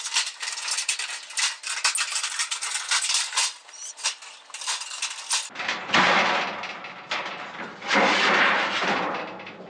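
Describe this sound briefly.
Thin sheet metal being worked on sawhorses: clattering and scraping as the sheet is handled.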